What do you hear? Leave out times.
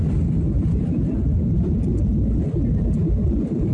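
Boeing 737-800 on its landing roll, heard from the cabin over the wing.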